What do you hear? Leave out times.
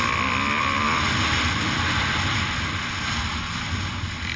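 Motocross dirt bike engine running and revving under an onboard camera, with rush of wind and its pitch rising and falling as the rider accelerates and backs off.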